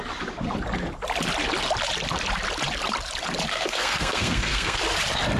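Water splashing as a hooked mahi mahi thrashes at the surface beside the boat and is scooped up in a landing net. The splashing starts about a second in and runs until near the end, over a low rumble of wind on the microphone.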